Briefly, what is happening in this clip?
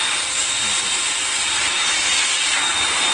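EDON ED8-30L 1400 W wet/dry vacuum cleaner running, a steady rush of air with a high motor whine.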